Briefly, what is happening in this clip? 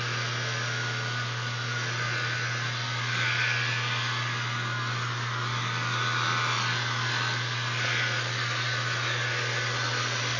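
Corded electric rotary polisher running steadily with its pad on the bumper's clear coat, with a constant low motor tone under a whirring hiss. It is buffing out the slight roughness where the blended clear coat tapers out.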